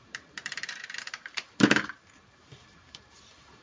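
Stampin' Up! Snail adhesive tape runner laying down tape: a rapid run of small clicks for about a second, followed by one louder knock.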